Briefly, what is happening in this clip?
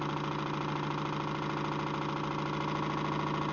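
Homemade Stirling engine built from cans, running steadily at a little over 800 RPM with an even mechanical hum and rattle.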